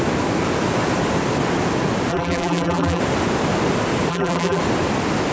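Rhine Falls: a loud, steady rush of falling water crashing into the churning white water of the basin at its foot.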